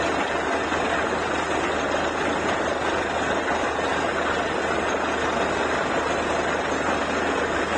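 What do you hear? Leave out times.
Borewell drilling rig running, a loud, steady mechanical noise that holds level without change.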